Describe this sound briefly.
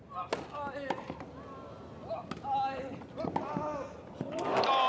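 Tennis rallies on a grass court: rackets striking the ball back and forth in sharp, repeated pops, with crowd murmur between shots.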